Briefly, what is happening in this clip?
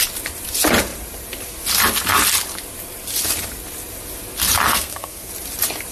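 Handfuls of chopped raw cabbage lifted out of a plastic colander and dropped into a plastic bowl.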